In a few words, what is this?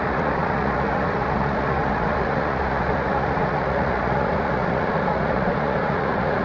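electric locomotive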